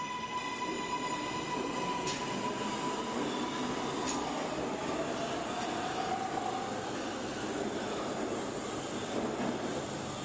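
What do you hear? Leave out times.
New York City Subway R142A train pulling out of the station.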